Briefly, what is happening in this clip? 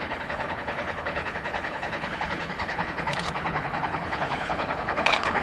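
Queensland Rail BB18¼ class Pacific steam locomotive working hard up a grade, its exhaust beat growing steadily louder as it approaches.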